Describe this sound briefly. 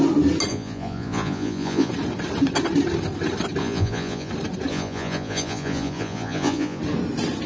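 Metal spoon clinking and scraping against a ceramic bowl of chicken curry.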